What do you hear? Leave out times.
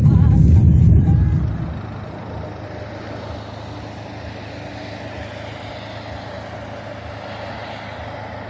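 Car driving, heard from inside.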